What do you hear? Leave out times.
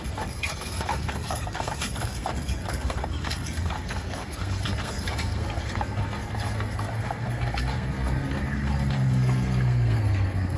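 Hooves of a pair of horses pulling a carriage, clip-clopping at a walk on the paved street.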